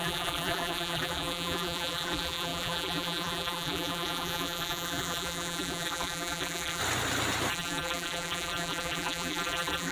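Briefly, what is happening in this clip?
Al Ghazi 65 hp tractor engine running steadily, driving a tubewell pump through its shaft, with water gushing from the pump's outlet pipe and splashing into a concrete tank.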